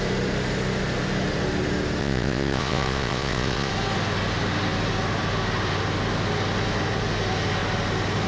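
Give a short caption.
Woodmizer LT40 band sawmill running steadily under load as it saws lumber.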